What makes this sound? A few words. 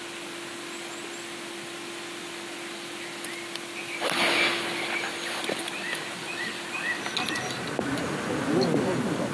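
golf shot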